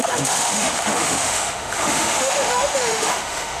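Water splashing in a river, with faint voices in the background.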